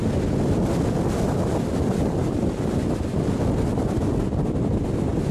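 Wind buffeting the microphone of a camera mounted on the hood of a moving car: a steady low rumble with vehicle noise underneath.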